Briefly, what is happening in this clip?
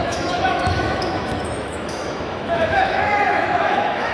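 Basketball being dribbled and bounced on a hardwood gym floor during play, with players and spectators calling out, all echoing around a large gymnasium.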